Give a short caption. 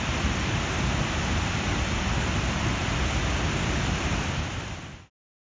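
Harajiri Falls, a broad curtain waterfall about 20 m high, rushing steadily.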